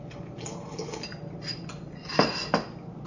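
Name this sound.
dishes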